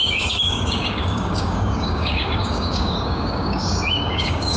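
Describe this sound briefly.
Several birds singing and chirping almost without pause.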